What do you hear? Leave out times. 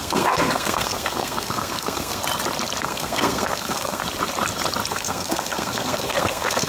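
Coconut-milk chicken curry simmering and bubbling in a nonstick pan while a spoon scoops through the sauce, with a few brief scrapes of the spoon standing out.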